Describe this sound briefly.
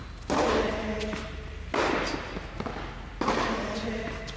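Tennis rally.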